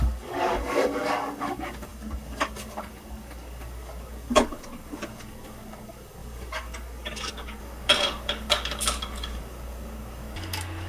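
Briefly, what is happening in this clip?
Stamina Mini Exercise Bike being assembled by hand: scattered clicks, rubbing and knocks as metal bolts are threaded and steel stabiliser tubes are fitted to the frame on a wooden table.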